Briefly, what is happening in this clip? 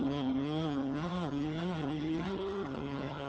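KTM motocross bike's engine revving hard under riding, its pitch climbing and dropping again and again as the rider opens and shuts the throttle and changes gear around the dirt track.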